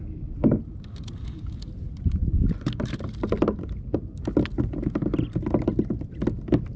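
Small fish just landed flapping and slapping on the plastic deck of a sit-on-top kayak, while the hooked rig is handled: a rapid, uneven patter of knocks and slaps, thickening about one and a half seconds in, over a steady low rumble.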